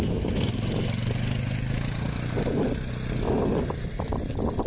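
Quad bike (ATV) engine running with a steady drone, with a few short clicks near the end.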